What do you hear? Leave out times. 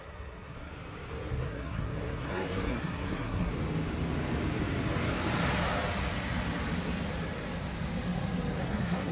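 British Airways Embraer E190's twin GE CF34 turbofans as the jet lands and rolls out along the runway.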